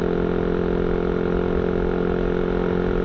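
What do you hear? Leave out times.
Yamaha Y15ZR's 150 cc single-cylinder four-stroke engine running through an aftermarket YYPANG SD3 exhaust while riding.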